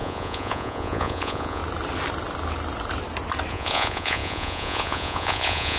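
Plastic bag rustling, with scattered light clicks and knocks of small handheld gadgets being sorted through it.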